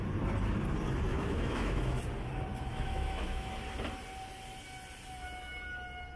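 Street traffic: a motor vehicle rumbles past close by, then a steady high whine with several pitches sets in about two and a half seconds in.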